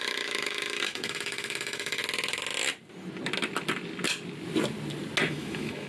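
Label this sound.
magnetic balls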